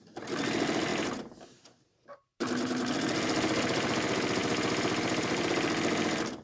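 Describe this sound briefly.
Electric sewing machine stitching binding onto a bulky quilt at a steady fast needle rhythm, stopping and starting several times with brief pauses between runs.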